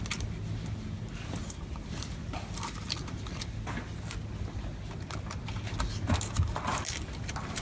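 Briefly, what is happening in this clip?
Protective liner being peeled off the 3M adhesive backing of an LED light strip a little at a time: irregular short bursts of tearing and crinkling plastic film, with pauses where the strip is pressed down.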